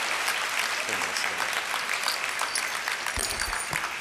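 A large audience applauding, the clapping slowly dying down, with a few low thumps near the end.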